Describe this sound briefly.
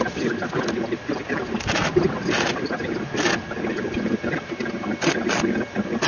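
Wire-feed welder arc crackling in about ten short bursts, tack-welding steel, with clatter of the gun and clamps between bursts.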